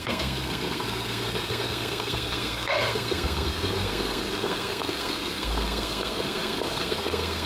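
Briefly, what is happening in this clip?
Steady soft hiss of water boiling in a steamer pot under a bamboo steamer.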